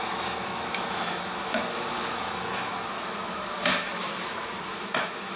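A dry-fitted, unglued solid cherry bookcase carcass being handled: four short, sharp wooden knocks, the loudest about three and a half seconds in, over a faint steady hum.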